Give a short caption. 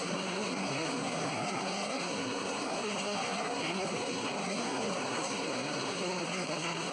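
Steady hiss and hum of room noise from an electric fan, with faint taps of chalk writing on a blackboard.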